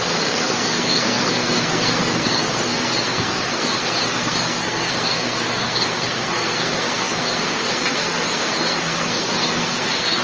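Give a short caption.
Low, steady hum of distant combine harvesters at work in a wheat field, under an even, repeating chirping of insects.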